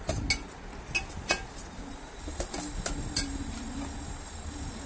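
Perforated steel ladle clinking and scraping against a steel pot while stirring a thin masala gravy: several sharp metal clinks, spaced irregularly.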